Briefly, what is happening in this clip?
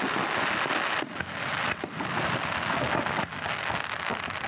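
Aerial fireworks display: a continuous barrage of shell bursts, many sharp bangs in quick succession over a dense hiss.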